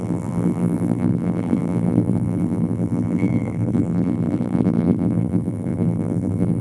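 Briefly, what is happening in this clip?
Wind rumbling on the microphone, a steady low noise.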